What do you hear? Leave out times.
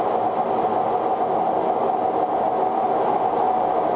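F/A-18 cockpit noise in flight: a loud, steady drone of jet engine and airflow that holds level without change.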